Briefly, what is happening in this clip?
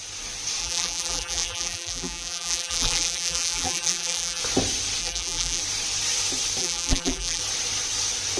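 Raw chicken strips sizzling in hot oil in a stainless steel wok.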